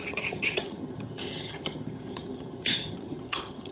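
Close-up eating sounds from crab legs: small crackles of shell and wet sucking as meat is pulled from the shell, with a few sharper clicks in the second half.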